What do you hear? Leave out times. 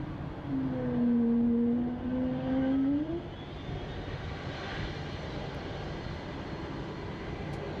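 Jet airliner engines running close by.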